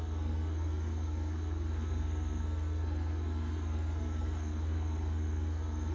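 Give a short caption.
Rotary pen tattoo machine running with a steady low hum while it works ink into skin.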